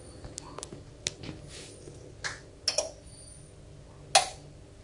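Yamaha RX-V375 AV receiver clicking about half a dozen times as it is switched on and set to an FM preset. The loudest click comes about four seconds in, over a faint steady hum.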